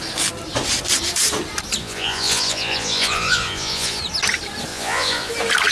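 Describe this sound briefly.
Short clicks and taps of hands preparing food.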